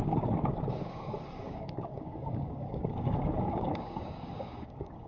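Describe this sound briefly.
Scuba diver breathing through a regulator underwater.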